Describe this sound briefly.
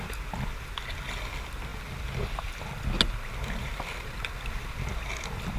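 Kayak on a river: water splashing and lapping around the boat and paddle, with a few small sharp knocks, over a constant low rumble.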